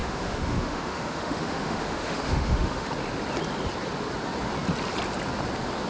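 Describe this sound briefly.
Steady rush of a fast-flowing, flooded river.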